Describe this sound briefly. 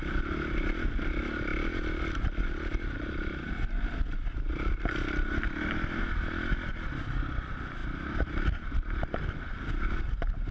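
Enduro dirt bike engine running under load as it is ridden, the revs shifting up and down, with frequent knocks and clatter from the bike jolting over rough ground.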